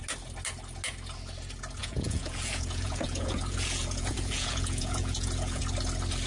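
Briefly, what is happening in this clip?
Engine coolant pouring in a steady stream into a plastic tub.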